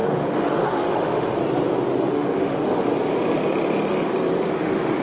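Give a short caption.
Street traffic.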